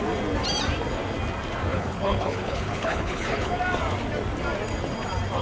Vorstadt, Kiel, Deutschland - Christmas market 2016
Christmas Market 2016, pedestrian zone of Kiel, Germany
Zoom H6 Recorder X/Y capsule
Kiel, Germany, 17 December 2016